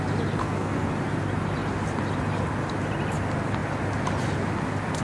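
Steady outdoor background noise with a low hum, broken by a few faint sharp ticks.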